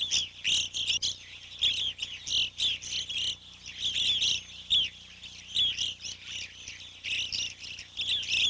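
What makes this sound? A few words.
songbird flock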